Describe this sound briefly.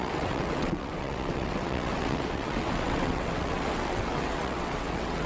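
Water rushing and splashing against a four-wheel-drive vehicle as it fords a shallow river, over the low steady drone of its engine.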